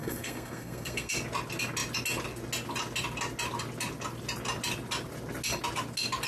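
Peppers, mushrooms and onions popping and crackling in a hot skillet: irregular sharp pops, several a second, over a low steady hum.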